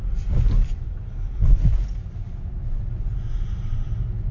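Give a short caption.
Low, steady road and tyre rumble heard inside the cabin of an electric Tesla Model S Plaid rolling slowly.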